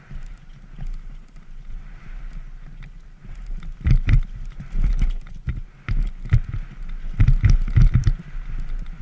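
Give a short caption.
Downhill mountain bike ridden fast over a dusty dirt track: the tyres rumble over the ground while bumps and landings set off repeated knocks and rattles from the bike.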